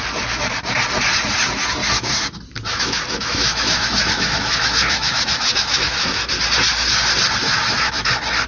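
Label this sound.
nail file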